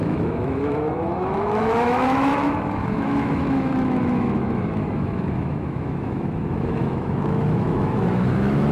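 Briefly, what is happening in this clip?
Motorcycle engines of a large group ride running and revving as bikes pass and pull away, their pitch rising and falling with the throttle.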